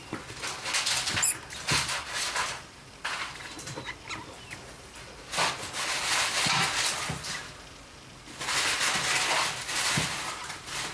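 Degu rummaging in a nest of shredded tissue paper: bursts of paper rustling and crinkling, with a short sharp click about seven seconds in.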